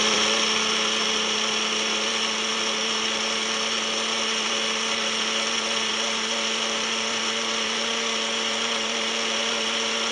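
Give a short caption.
Ninja Fit personal blender's motor running at a steady pitch, blending celery, carrot and apple with juice.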